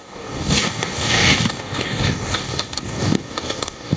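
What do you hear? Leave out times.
Fireworks going off: irregular sharp bangs and crackles, with deeper booms among them.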